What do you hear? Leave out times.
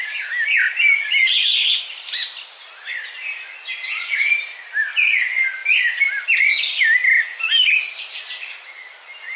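Birds chirping in three busy bouts of many short, overlapping calls, with quieter pauses between them.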